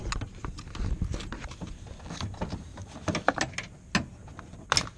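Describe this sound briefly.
Irregular clicks, knocks and rattles of hands handling a power steering hose and its metal fittings in a car's engine bay.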